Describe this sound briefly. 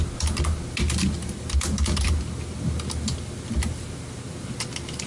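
Computer keyboard typing.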